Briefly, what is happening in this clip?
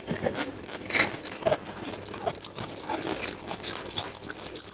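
Close-up chewing and crunching of raw vegetables and raw fish, with scattered sharp crunches.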